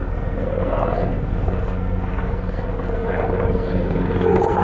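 Steady low hum of running motor-driven equipment, with a light splash as a cupful of powder is tossed into the pool water near the end.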